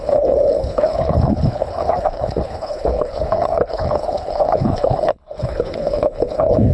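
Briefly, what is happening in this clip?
Muffled underwater noise picked up through a waterproof camera housing: water movement with irregular low thumps and knocks as the camera and spear gear are handled, over a steady hum.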